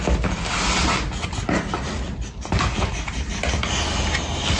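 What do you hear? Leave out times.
Foam meat trays wrapped in cling film being handled and laid out on a tile floor: crinkling plastic with a string of sharp clicks and knocks.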